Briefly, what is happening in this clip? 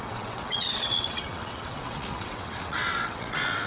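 Crows cawing.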